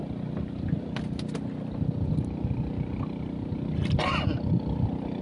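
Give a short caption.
A small boat's motor running steadily.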